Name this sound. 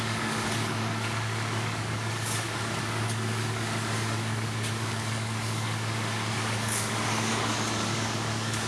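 diesel engine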